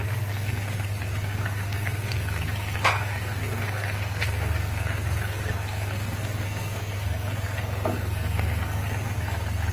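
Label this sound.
stirring pot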